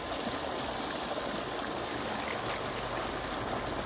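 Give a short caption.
Steady rushing of water from a fish pond being drained.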